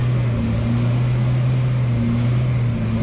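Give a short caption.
Lada Niva's engine running.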